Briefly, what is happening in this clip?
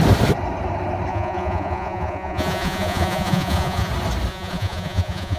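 Massey Ferguson 6290 tractor engine running under load with a Krone round baler working behind it, heard from the field as the outfit passes and moves away.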